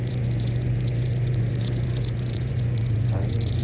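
A vehicle engine running at a steady, even pitch under a noisy hiss of wind and road, heard from on board the moving vehicle. A brief rising chirp comes a little before the end.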